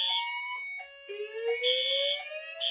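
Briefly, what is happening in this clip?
Fire alarm drill.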